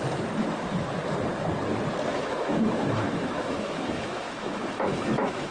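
Wind and choppy sea water washing around a small drifting boat, a steady rushing hiss. In the last two seconds come about five sharp taps and clicks, one with a low thump.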